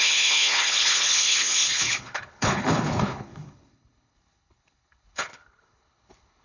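Electric power saw starting with a rising whine and running for about three seconds. A sharp crack follows, then a second short run that dies away.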